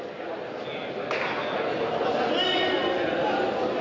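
Boxing ring bell struck once about a second in to open the first round, a sharp clang with a short ring, over the voices of spectators in a hall.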